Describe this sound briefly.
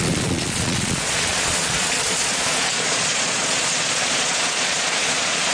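Hail mixed with rain pelting a wet rubber-tiled patio and garden plants: a dense, steady patter. Low rumbles swell and fade now and then underneath.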